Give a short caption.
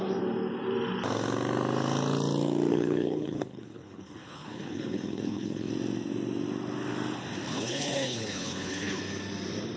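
Sport motorcycle engines at hard throttle.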